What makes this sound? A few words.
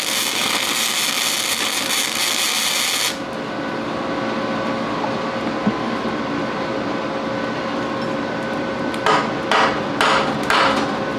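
welder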